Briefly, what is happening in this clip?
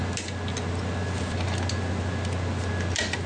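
A few sharp metallic clicks of pliers and brake-shoe springs being worked on an MGB's rear drum brake.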